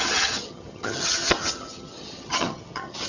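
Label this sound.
putty knife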